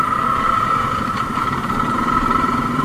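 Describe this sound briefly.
Motorcycle engine running steadily while the bike is ridden along a rough dirt track.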